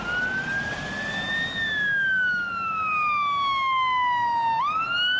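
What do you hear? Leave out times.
Scania fire engines' sirens.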